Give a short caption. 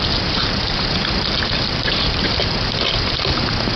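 A hedgehog eating at a feeding station: small scattered clicks and crunches of chewing.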